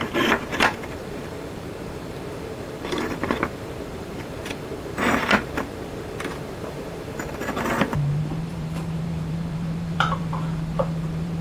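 Workbench handling noise: scattered knocks and clatter as firebrick pieces and parts are moved and set down, the loudest a sharp knock a little before halfway. A low steady hum starts about two-thirds of the way in.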